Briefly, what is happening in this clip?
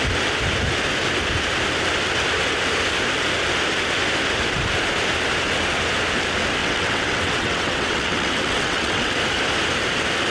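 Shallow sea water washing and rippling over sand at the water's edge, a steady rushing hiss.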